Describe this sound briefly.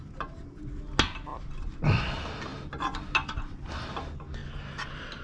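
Irregular metallic clinks and knocks of hand tools and metal parts being handled, with a few short stretches of scraping noise in between.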